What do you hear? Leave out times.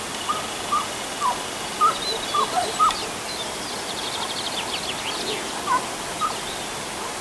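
Hare-hunting hounds giving tongue in short, spaced yelps in bursts, as they work the scent trail a hare has left. A bird trills briefly in a pause between bursts.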